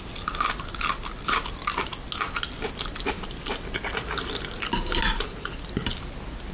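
Close-miked chewing of a mouthful of chicken-and-vegetable spring roll, with soft wet mouth clicks and small crunches; a sharper cluster of clicks about five seconds in.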